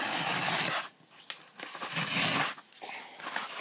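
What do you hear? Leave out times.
Cardboard mailer envelope being slit open with a pocket knife and torn apart: irregular bursts of cardboard scraping and tearing, with a few sharp clicks and snaps.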